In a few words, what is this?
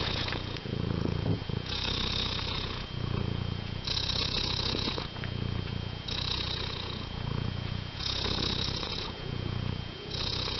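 cat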